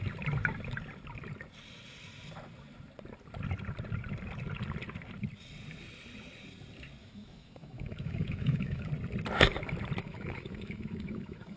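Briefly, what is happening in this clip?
Scuba regulator exhaust bubbles, heard underwater.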